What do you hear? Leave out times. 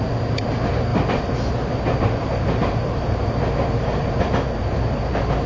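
Running sound of a Tokyu 3000 series electric train heard from inside the car: a steady rumble of wheels on rail with scattered clicks over the rail joints.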